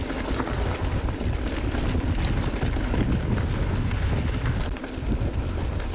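Wind buffeting the microphone of a camera on a mountain bike riding down a trail, mixed with tyre roll on the dirt and gravel and short rattles from the bike over bumps.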